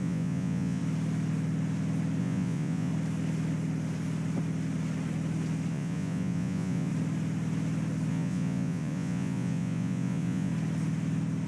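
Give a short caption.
Boat engine running steadily under way as a constant low drone, over the rushing wash of the churning wake behind the boat.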